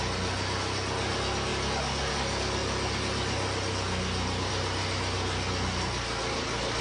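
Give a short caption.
Citroën B11's four-cylinder engine running on its first start after some 40 years standing, its speed stepping up and down.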